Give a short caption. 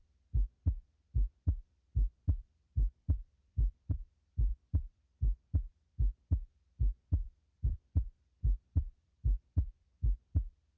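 Normal heart sounds.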